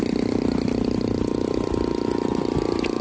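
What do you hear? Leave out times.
Large-scale radio-controlled model airplane's engine running steadily at low throttle.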